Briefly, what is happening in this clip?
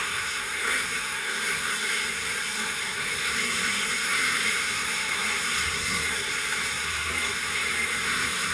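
Snowmobile engine running under throttle while being ridden over snow, its pitch wavering up and down the whole time. A steady rushing noise lies under it.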